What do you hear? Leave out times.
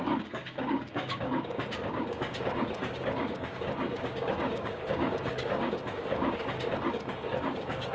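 Nafees slow-speed stationary diesel engine running with a steady, even beat and a constant clatter of clicks from its working parts.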